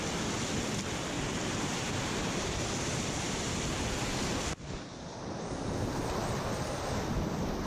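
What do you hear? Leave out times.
Loud, steady rush of high-flow class IV whitewater rapids around a packraft, with waves breaking and spray hitting the boat and camera. The noise drops out briefly a few times.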